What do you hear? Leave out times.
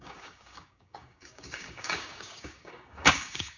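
Sheets of printer paper being handled and shuffled: several rustling swishes.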